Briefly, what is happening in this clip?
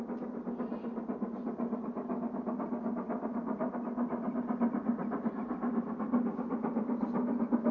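GWR Castle-class 4-6-0 steam locomotive 7029 Clun Castle working a train and drawing nearer, its running growing louder.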